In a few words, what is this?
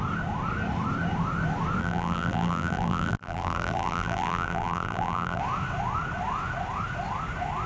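siren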